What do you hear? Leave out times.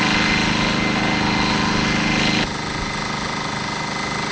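Pressure washer units running steadily, with the high-pressure spray hissing against a helicopter's fuselage.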